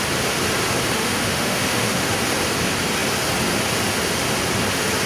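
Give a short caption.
Floodwater pouring over a weir and churning into white water.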